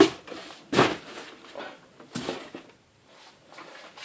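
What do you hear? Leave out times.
Cardboard boxes being handled: a boxed toy set knocking and scraping against its cardboard shipping carton as it is lifted out. A string of short knocks.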